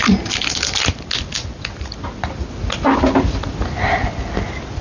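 Plastic packet of air-dry clay crinkling and tearing as it is opened, a quick run of sharp crackles in the first second and a half, then scattered smaller crackles.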